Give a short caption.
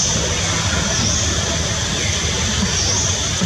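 Outdoor ambience: several short, high bird calls over a steady high hiss, with a few faint clicks.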